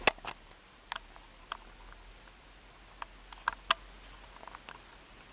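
Guinea pigs eating vegetables from a metal bowl: irregular crisp crunching clicks, a few sharper and louder than the rest, over a faint steady hiss.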